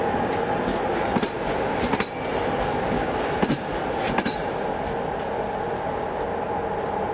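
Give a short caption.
Intercity passenger coaches rolling past at speed.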